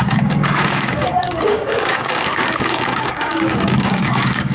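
Crinkly plastic-foil snack packet being cut open with scissors and handled, a dense run of irregular crackles and rustles.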